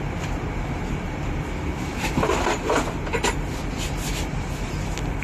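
Clothes and hangers being handled: a few brief rustles and clicks about halfway through, over a low steady room hum.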